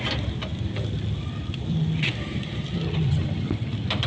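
Sporadic faint clicks and crackles over a low background hiss from a charcoal grill cooking fish tikka on metal skewers.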